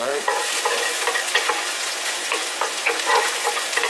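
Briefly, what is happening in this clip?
Chopped shallots sizzling in hot olive oil in a nonstick pan on medium-high heat.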